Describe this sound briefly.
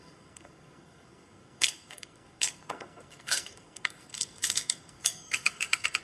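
Small metal parts and hand tools clinking and clattering on a wooden desk as a belt-tensioner bracket, bushings, washers and a thin sheet-metal strip are handled.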